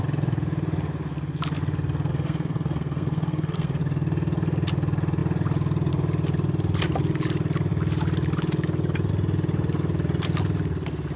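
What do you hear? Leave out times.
Boat engine running steadily.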